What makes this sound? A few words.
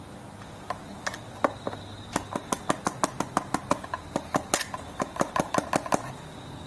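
lawnmower wheel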